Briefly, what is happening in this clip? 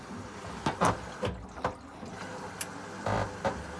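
Front-loading washing machine running mid-cycle: a steady low motor hum with water sloshing in the drum and repeated knocks and clunks.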